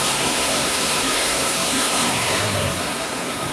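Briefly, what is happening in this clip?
Benelli Quattronove 49X 50 cc scooter engine revved up and down several times on its stand.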